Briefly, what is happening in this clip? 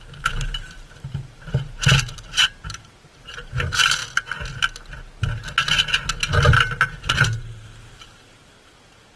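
Sulphur-crested cockatoos and a crimson rosella pecking and scraping at seed in a metal feeding dish.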